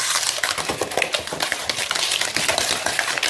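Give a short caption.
Wooden spoon beating a creamy butter, sugar and egg batter in a stainless steel bowl: rapid wet scraping strokes against the metal.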